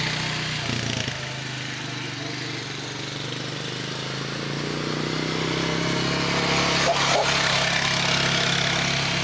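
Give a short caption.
Four-wheeler ATV engine running as it is ridden around.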